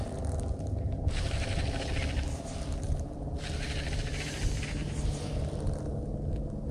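Wind buffeting the microphone with a steady low hum underneath, while a baitcasting reel is cranked in spells with short pauses between them, as the lure is worked slowly along the bottom.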